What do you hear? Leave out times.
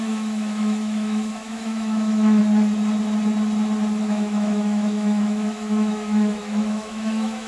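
Handheld electric sander running against a wooden board, a steady motor whir that swells and dips in loudness as it is pressed and moved over the wood.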